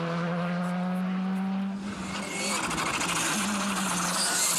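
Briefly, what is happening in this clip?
Rally car engine at full throttle, revs climbing with sudden drops at each upshift.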